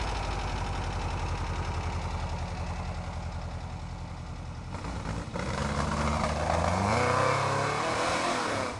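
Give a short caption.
Off-road buggy's rear-mounted engine revving hard under load as it climbs a steep dirt trail.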